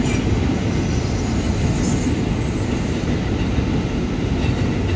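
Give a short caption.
Kintetsu electric train running close past the platform.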